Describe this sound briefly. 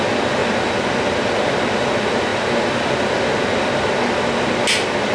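Steady whir of a workshop fan moving air, with a few light metallic clicks as a stick-welding electrode holder is handled.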